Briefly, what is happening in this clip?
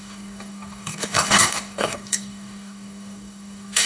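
Ceramic dessert plates and a gold metal wire stand clinking and knocking as they are handled and set down.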